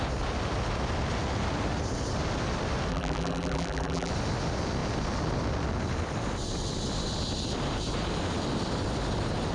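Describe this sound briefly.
Zip-line ride at speed: wind rushing over the microphone together with the trolley's pulleys running along the steel cable, a loud, steady rushing noise.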